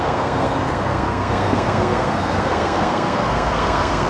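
Steady road traffic noise: a continuous wash of vehicle sound with a low hum underneath.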